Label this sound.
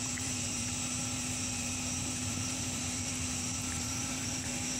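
crickets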